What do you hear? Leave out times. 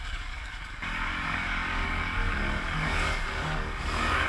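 Dirt bike engine revving up and down as the bike is ridden across loose gravel.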